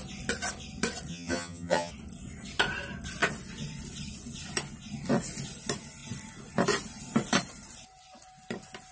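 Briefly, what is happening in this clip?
A steel spoon stirring onions, ginger-garlic and green chillies as they fry in oil in a black clay pot: repeated scrapes and clicks of metal against the pot over a light sizzle.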